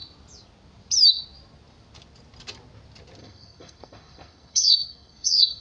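Caged long-tailed shrike (cendet) repeating a short, high, falling meow-like call: two calls near the start, a pause with only faint ticks, then two more near the end.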